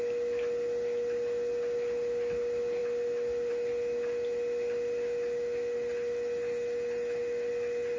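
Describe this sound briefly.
A steady humming tone at one unchanging pitch.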